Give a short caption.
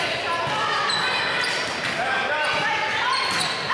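Indoor volleyball match in an echoing gymnasium: players calling and shouting to each other, with the sharp smacks of the ball being struck and hitting the floor.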